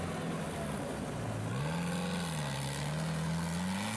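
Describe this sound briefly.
A 4x4 off-road vehicle's engine running hard and revving up and down.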